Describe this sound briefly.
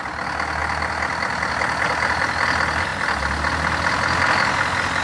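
Scania R164 truck's 16-litre V8 diesel engine running as the truck drives up, passes close by and pulls away.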